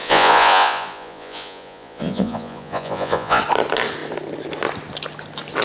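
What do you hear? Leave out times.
A dog nosing at a Trixie Gambling Tower treat puzzle and eating the treats: scattered clicks and knocks of its plastic and wooden pieces mixed with chewing.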